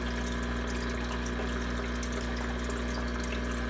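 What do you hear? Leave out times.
Steady trickle of water and a low motor hum from an aquarium's hang-on-back filter.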